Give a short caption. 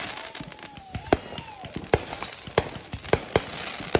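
Aerial consumer fireworks going off.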